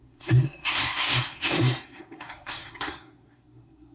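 Milwaukee 18-volt cordless driver running in several short trigger pulls, backing screws out of a garbage disposal's cover plate. It starts about half a second in and stops about three seconds in.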